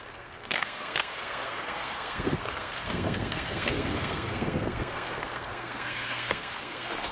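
Ice hockey skates scraping and carving across the ice as a player skates, with a steady hiss. Two sharp hockey-stick clacks come about half a second in at the faceoff, and several more clacks come near the end.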